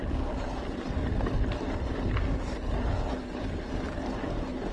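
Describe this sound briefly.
Wind buffeting the microphone of a camera mounted on a moving mountain bike, with a heavy low rumble from riding over the rough dirt and grass track.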